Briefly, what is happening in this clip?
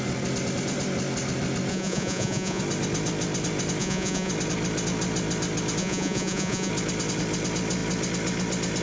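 Suzuki Max100R's single-cylinder two-stroke engine running at idle through its stock TVS Max100 catalytic-converter silencer, heard close at the silencer outlet.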